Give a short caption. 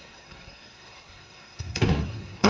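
Potato pakoras sizzling in hot deep-frying oil, a faint steady hiss.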